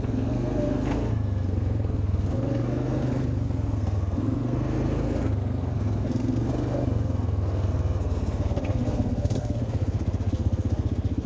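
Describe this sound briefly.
ATV engine running under way.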